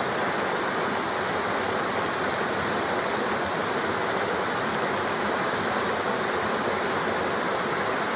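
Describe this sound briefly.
Water rushing steadily.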